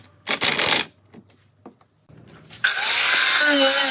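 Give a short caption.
A cordless impact driver runs in a string of short bursts, driving a screw into pine.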